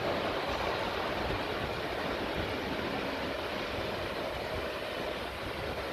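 Vintage passenger coaches rolling past on the rails, a steady rumbling rush of wheel and track noise that eases a little near the end as the last coach goes by.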